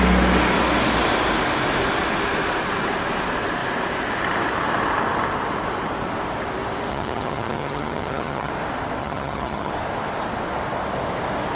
Berlin: Vermessungspunkt Friedelstraße / Maybachufer - Klangvermessung Kreuzkölln ::: 09.11.2012 ::: 01:32